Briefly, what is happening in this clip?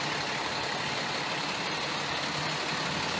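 Fire engine's diesel idling steadily.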